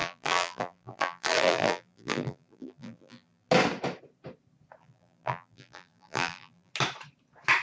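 Cardboard trading-card box from a hockey card tin being handled and opened on a glass counter: a run of irregular short knocks, scrapes and rustles with brief gaps between them.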